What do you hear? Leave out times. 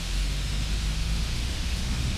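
Steady hiss of background noise.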